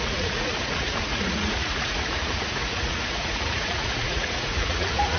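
Steady rushing of water, an even hiss with no distinct events.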